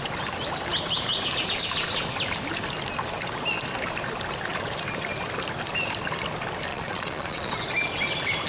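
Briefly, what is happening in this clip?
Waterfall pouring onto rock with a steady rush of water, and small birds chirping and twittering over it again and again.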